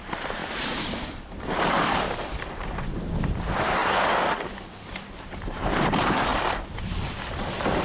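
Skis carving turns on artificial snow: a scraping hiss swells with each turn, about every two seconds, over wind buffeting the microphone.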